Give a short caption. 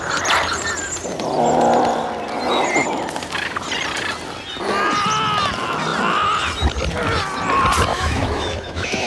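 Film sound of a swarm of small Procompsognathus dinosaurs (compys) attacking a man: many rapid high chirps, squeaks and hisses layered over one another, with pained cries from the man.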